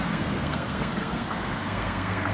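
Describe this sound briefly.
A motor vehicle's engine running over steady traffic-like background noise.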